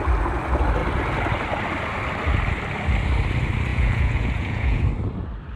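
Muddy floodwater rushing and splashing as it pours through a grate into a culvert drain box, with wind buffeting the microphone. The rushing cuts off abruptly about four and a half seconds in, leaving the wind rumble.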